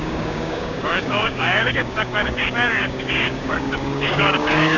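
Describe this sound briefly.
2005 Suzuki GSX-R1000's inline-four engine through a full Yoshimura exhaust.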